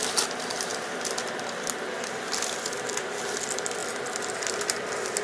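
Wrapping paper crinkling and rustling as a present is unwrapped by hand, in faint quick crackles.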